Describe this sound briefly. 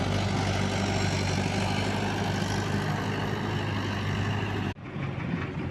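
Diesel engines of a Mahindra 475 DI tractor and a JCB backhoe loader running steadily.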